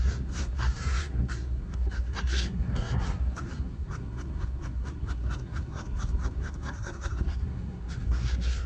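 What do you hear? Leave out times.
Pen nib scratching across drawing paper in quick, irregular inking strokes, faint. The pen is an old Fountain Pentel.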